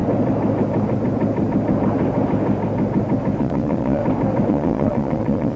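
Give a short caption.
Greek caique's engine running with a steady low drone.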